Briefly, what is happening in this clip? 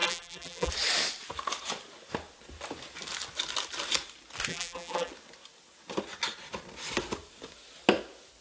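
Foil trading-card packs crinkling and the cardboard of a 2020 Panini Prizm Baseball hobby box rustling and tearing as the box is opened and its packs are taken out. The rustles and crackles come in irregular handling bursts.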